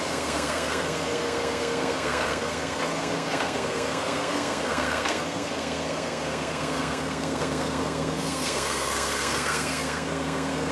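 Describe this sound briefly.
Valmet 911.3 harvester running steadily, its engine and hydraulics whining, while the SP 561 LF harvester head fells and handles trees.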